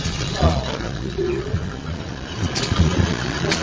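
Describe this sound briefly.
A vehicle engine idling with a steady low hum, under scattered indistinct voices and a few sharp clicks.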